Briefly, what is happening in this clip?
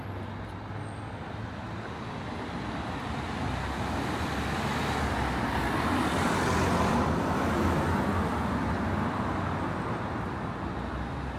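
Road traffic on a city street: vehicles passing one after another, the noise swelling and fading several times.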